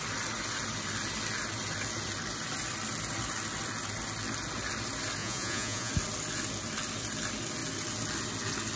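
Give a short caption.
Ground onion, tomato and cashew curry paste sizzling steadily in a non-stick frying pan with green chillies and curry leaves, stirred with a wooden spatula.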